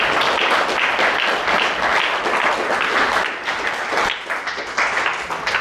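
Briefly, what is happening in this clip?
Audience applauding.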